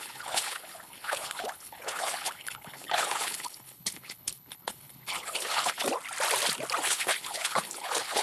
footsteps in the water
slush, splash, fluid, rain, wet, river, mud, drip, mush, liquid, flow, sludge, walking, walk, puddle, water, footsteps, dripping